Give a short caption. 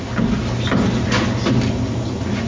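Footsteps of performers moving across a wooden stage: a few light, scattered knocks over a steady low hum.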